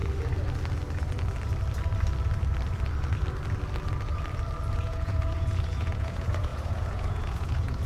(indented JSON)
{
  "title": "pond, Kodai-ji zen garden, Kyoto - golden umbrella, borrowed, and left for another to borrow",
  "date": "2014-11-09 12:55:00",
  "description": "garden sonority, light rain",
  "latitude": "35.00",
  "longitude": "135.78",
  "altitude": "75",
  "timezone": "Asia/Tokyo"
}